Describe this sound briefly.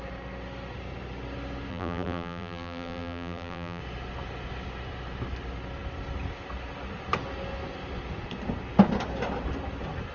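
Hydraulic excavator's diesel engine running steadily as it digs a rocky hillside, with sharp knocks of rock.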